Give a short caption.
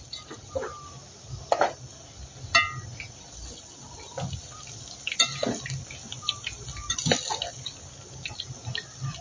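Maize-flour and banana snacks deep-frying in hot cooking oil in a small metal saucepan over a wood fire.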